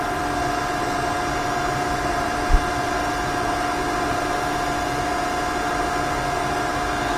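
Steady electrical hum at several pitches over a faint hiss, with one brief low thump about two and a half seconds in.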